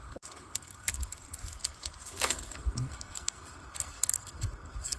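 Dry bamboo leaves and twigs crackling and rustling in scattered small clicks as someone moves through a bamboo clump, with one sharper crack about halfway through.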